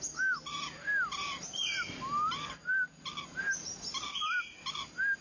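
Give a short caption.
Many birds calling at once.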